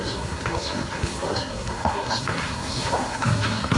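Indistinct voices of people talking outdoors, with short high chirps repeating a few times a second and a few sharp knocks, the loudest just before the end.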